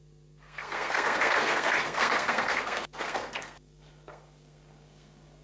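Audience applauding for about three seconds, with a brief break near the end, then stopping abruptly, leaving a steady low electrical hum.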